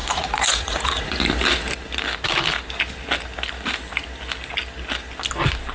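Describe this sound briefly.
Tortilla chips being bitten and chewed close to the microphone. Sharp crunches come in several bursts, with softer chewing between them.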